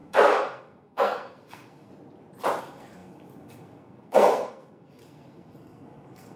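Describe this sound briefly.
Kitchen knife chopping through a whole roast chicken and striking a wooden cutting board.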